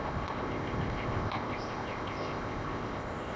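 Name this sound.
ambience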